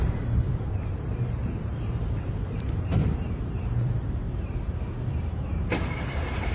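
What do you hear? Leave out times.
Slow steps of a man walking with a cane on tarmac.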